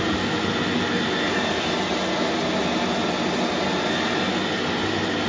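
Electrolux Z1070 Turbo2 Super upright vacuum cleaner running steadily with a constant low hum, fitted with a fresh dust bag and a new drive belt.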